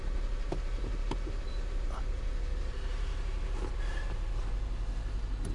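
Mitsubishi Endeavor's 3.8-litre V6 running at idle, a steady low rumble heard from inside the cabin, with a few faint clicks.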